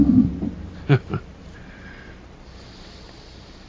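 A man's low, breathy laugh trailing off in the first moment, followed by two short clicks a little over half a second in, then faint background hiss.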